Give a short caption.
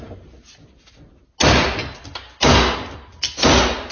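Hammer blows on a steel socket used as a driver, knocking the old front axle bearing out of a Yamaha Grizzly 660 front knuckle clamped in a bench vise.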